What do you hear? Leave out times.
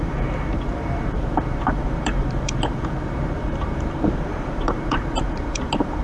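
About a dozen scattered clicks of a computer mouse and keyboard at irregular spacing, over faint steady room noise.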